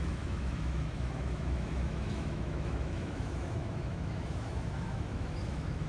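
Ryobi 1000 W portable inverter generator's small engine running steadily with an even, low hum.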